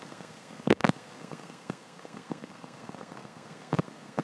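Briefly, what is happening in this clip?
Stylus tapping and scratching on an iPad's glass screen while writing.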